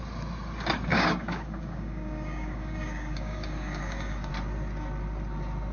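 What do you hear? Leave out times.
JCB 3DX backhoe loader's diesel engine running steadily under hydraulic load.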